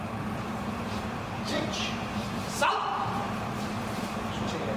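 Steady low electrical hum, with a few short noisy bursts over it; the sharpest comes about two and a half seconds in.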